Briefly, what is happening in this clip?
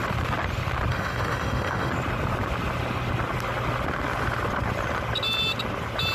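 Motorcycle engine running steadily at road speed, with wind rushing over the microphone.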